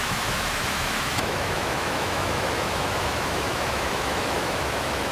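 A steady, even hiss with no tones, knocks or rhythm in it.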